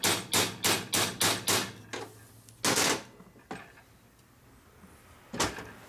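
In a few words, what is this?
hammer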